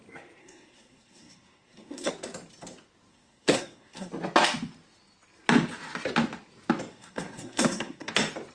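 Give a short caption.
A pipe slice being turned round a 15 mm copper water pipe, with faint repeated scraping and light clicks as it cuts.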